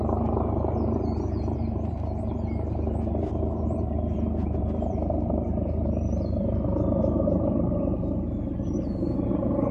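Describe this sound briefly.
Military helicopter flying overhead: a steady rotor and engine rumble with a rhythmic blade beat.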